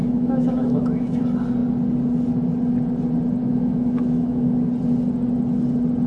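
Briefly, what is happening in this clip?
A steady mechanical hum on one constant low tone, unchanging in level.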